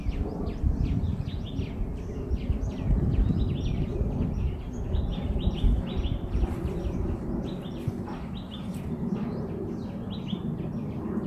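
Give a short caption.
Outdoor birdsong: many birds chirping in quick, overlapping short calls over a steady low rumble, picked up by a phone's microphone.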